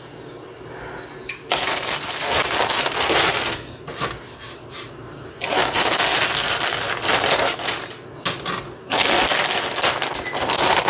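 A thin plastic bag crinkling and rustling as a hand rummages in it for frozen biscuits, in three spells of a couple of seconds each with quieter gaps between.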